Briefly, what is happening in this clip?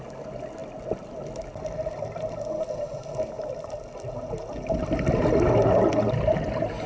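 Scuba diver's regulator breathing heard underwater.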